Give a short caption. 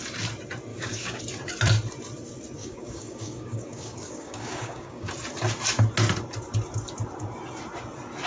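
Irregular knocks and clatter of kitchen handling: a whole fish being moved about on a plastic cutting board and set into a metal baking pan.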